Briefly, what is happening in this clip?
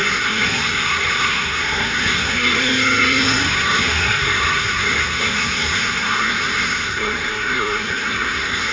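Snowmobile engine running under throttle while being ridden over snow, its pitch wavering up and down the whole time. A steady rushing noise lies under it.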